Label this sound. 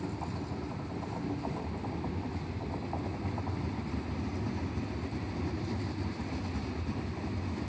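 train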